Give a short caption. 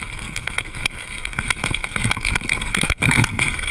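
Mountain bike rattling and clattering as it rides down a loose, rocky trail, with many sharp, irregular knocks and jolts from the rough ground.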